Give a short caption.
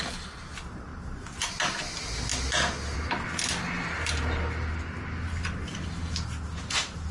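Hand ratchet clicking in runs as the crash bar's mounting bolts are snugged up, with a few louder single knocks of metal on metal in between.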